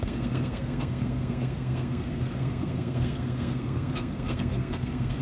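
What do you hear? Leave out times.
Fountain pen nib scratching faintly on paper in many short strokes of handwriting, over a low steady hum.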